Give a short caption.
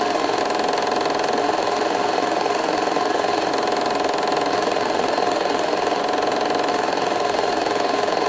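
An 8mm film projector running steadily: a constant mechanical whir with a fixed hum that does not change.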